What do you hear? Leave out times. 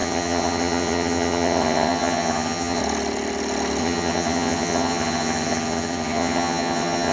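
Metalworking machine tool running steadily, its motor giving a constant hum with several steady tones.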